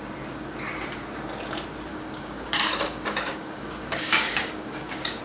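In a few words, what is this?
cutlery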